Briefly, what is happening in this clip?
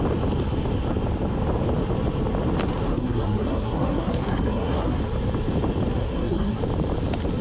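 Loud, steady wind buffeting the microphone of a handlebar-mounted camera on a road bike coasting downhill, the rush of air from the bike's speed, heaviest in the low end.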